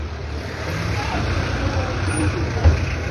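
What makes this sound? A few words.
car engine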